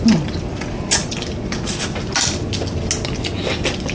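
Close-up eating sounds of cooked crab being broken apart by hand and eaten: a few sharp wet cracks and mouth smacks about a second in, around two and a half seconds and again near the end.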